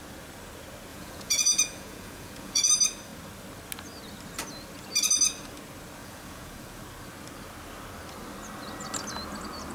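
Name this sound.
lapwing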